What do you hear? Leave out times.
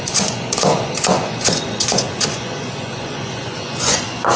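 Chef's knife chopping a pile of shredded vegetable on a plastic cutting board.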